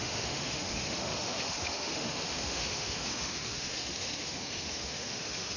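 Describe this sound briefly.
Torrential rain pouring down in a severe thunderstorm, a dense steady hiss.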